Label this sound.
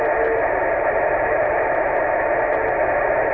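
radio receiver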